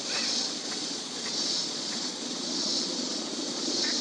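Insects in the trees buzzing in a pulsing chorus that swells and fades about once a second, with a few faint chirps over it.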